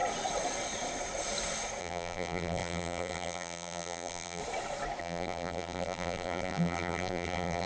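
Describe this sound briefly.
Scuba regulator breathing underwater: swells of breath hiss alternating with exhaled bubbles.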